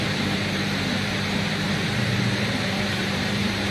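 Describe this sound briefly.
Steady low hum with an even hiss over it: constant room noise from a running machine, unchanging throughout.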